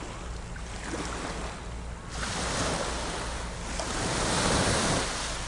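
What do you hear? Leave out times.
Sea waves breaking and washing up on the beach.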